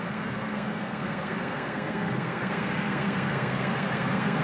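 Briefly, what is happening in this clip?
Car engine hum and traffic noise heard from inside a car's cabin in city traffic.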